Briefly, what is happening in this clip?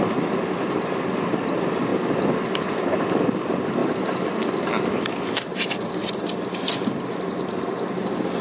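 A boat's engine runs steadily under continuous wind and water noise.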